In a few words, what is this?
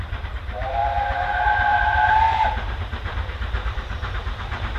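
steam locomotive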